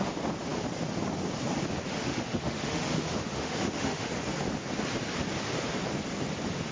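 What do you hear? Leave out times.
Small waves breaking and washing onto a sandy beach in a steady, rushing surf, with wind buffeting the microphone.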